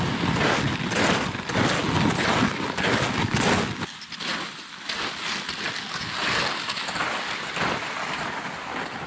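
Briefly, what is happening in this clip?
Snowshoe footsteps crunching through snow at an even walking pace.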